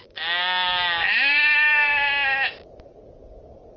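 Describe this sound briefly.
Long-tailed goral bleating.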